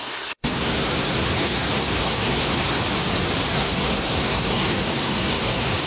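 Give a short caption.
Loud, steady rushing of a muddy floodwater torrent cascading over rocks.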